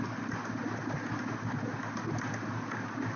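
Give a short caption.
Computer keyboard typing: quick, irregular keystroke clicks as a message is typed, over a steady low hum.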